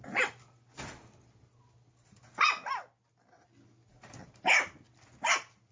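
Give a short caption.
Nine-week-old mixed-breed puppies yapping: short, sharp, high barks in quick runs of two to five, with brief pauses between runs.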